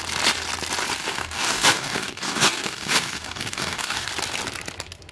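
Thin clear plastic bag crinkling and crackling as hands pull a t-shirt out of it, with the sharpest crackles around the middle; it dies down near the end.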